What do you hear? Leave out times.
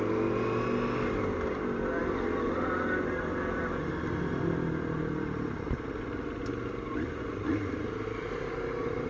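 Motorcycle engines running as sport bikes ride together in traffic, their pitch rising and falling several times with throttle and gear changes, over steady road and wind noise. A few sharp knocks are scattered through.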